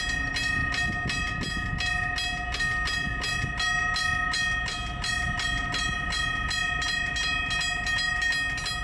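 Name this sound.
crossing bell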